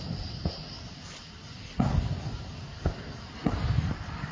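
Aerial firework shells bursting: four booms, the loudest about two seconds in and another about a second and a half later, each followed by a short low rumble.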